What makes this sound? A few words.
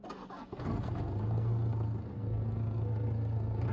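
truck engine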